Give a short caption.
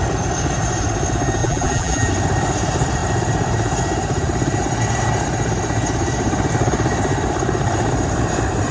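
Mil Mi-8 helicopter running up on the ground before take-off.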